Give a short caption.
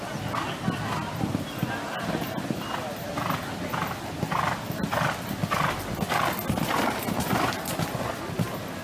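A horse cantering on a sand show-jumping arena.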